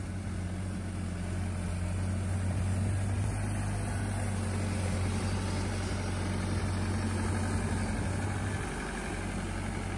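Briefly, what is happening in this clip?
New Holland TL90 tractor's diesel engine running as the tractor drives about.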